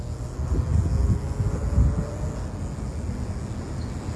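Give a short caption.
Steady high-pitched insect chorus, with uneven low rumbles of wind on the microphone.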